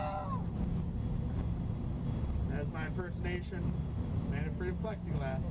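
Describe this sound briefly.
Speedboat engine running in a steady low drone under a man's voice over a microphone.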